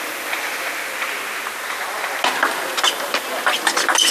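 Table tennis rally: the ball clicking off the rackets and the table in a quick run of sharp ticks, starting with the serve about two seconds in.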